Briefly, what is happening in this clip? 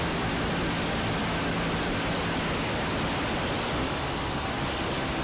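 MZ motorcycle riding along at steady speed, a loud rushing noise, mostly wind on the microphone, over the steady drone of the engine.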